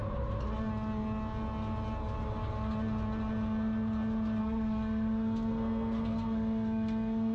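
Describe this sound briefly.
Mazda RX-8's four-port 192 PS two-rotor rotary engine running hard on track, its note climbing slowly in pitch under throttle.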